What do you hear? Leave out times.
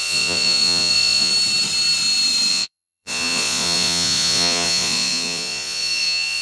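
Cordless drill spinning a wire wheel brush against a rusty steel gear to clean it: a steady high motor whine with the hiss of the wire bristles scrubbing metal.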